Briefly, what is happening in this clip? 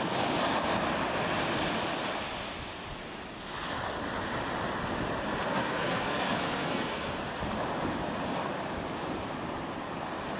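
Pacific surf breaking on a sandy beach and rocks, a steady wash that swells as each wave crashes and eases in short lulls between waves, with wind on the microphone.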